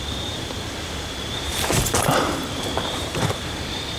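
Footfall crunching on dry leaf litter as a disc golf putt is thrown: two short, sharp sounds about two seconds in, over a faint, steady insect buzz.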